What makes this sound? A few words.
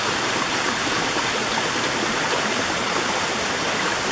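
stream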